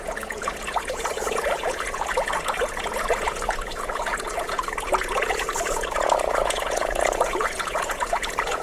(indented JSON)
{
  "title": "Lithuania, Stabulankiai, first heard frog - first heard frog",
  "date": "2012-04-11 15:30:00",
  "description": "the very first croaking frog I've heard this spring",
  "latitude": "55.51",
  "longitude": "25.45",
  "altitude": "162",
  "timezone": "Europe/Vilnius"
}